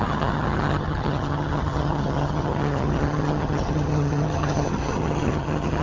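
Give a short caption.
Steady city street traffic: cars running past on the road.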